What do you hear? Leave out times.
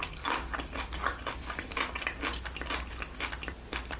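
Close-miked eating sounds: wet chewing of braised pig's trotters and noodles, with sharp clicks of chopsticks and dishes throughout.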